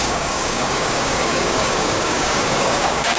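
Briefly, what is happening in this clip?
Steady kitchen background hiss, with a few light knocks and clatters of utensils and dishes.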